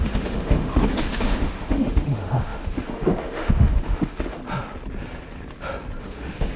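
Giant Reign 29 mountain bike clattering down a rough, rocky trail: irregular knocks and rattles from the tyres, chain and frame striking over rocks, over a low rumble.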